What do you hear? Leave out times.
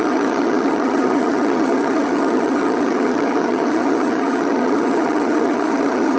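Game-drive vehicle's engine idling steadily, with a few faint snaps from a young elephant feeding in dry grass close by.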